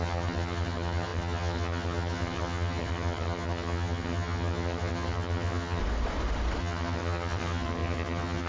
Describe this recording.
kassel, fensterzumhof, sep 4th, 2009